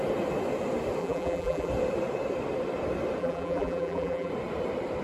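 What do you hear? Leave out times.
Tobu 9000 series electric train (set 9105F) pulling out of an underground station and running off into the tunnel.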